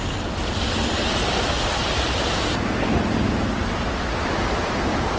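Outdoor seaside ambience: a steady rush of wind on the microphone with surf from the nearby rocky shore. A higher hiss in the mix drops away suddenly about two and a half seconds in.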